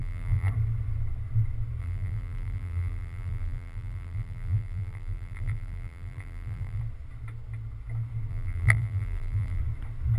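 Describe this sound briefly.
Low, muffled rumble of a four-wheel-drive vehicle's engine and drivetrain, picked up through a hood-mounted GoPro's housing as the vehicle climbs a dirt trail. A few sharp knocks from bumps.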